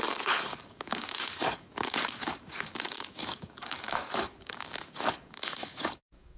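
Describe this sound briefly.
Thick slime being pressed, poked and stretched by hand, making sticky clicks and clusters of crackling, tearing snaps.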